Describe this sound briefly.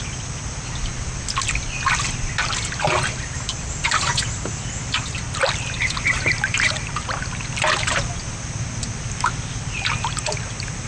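River water trickling and dripping with small splashes and ticks as a wooden paddle and the fisherman's feet move in the water beside the boat.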